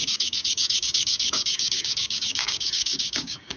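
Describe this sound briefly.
Felt-tip marker scribbling quickly back and forth on paper, colouring in a patch: a close, rhythmic, scratchy rubbing.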